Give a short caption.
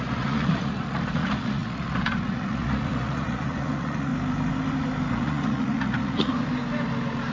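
JCB backhoe loader's diesel engine running steadily as the machine drives and turns, with a few sharp clanks scattered through.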